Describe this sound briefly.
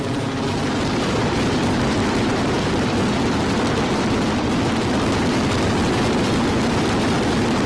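Aerial fireworks display at full intensity.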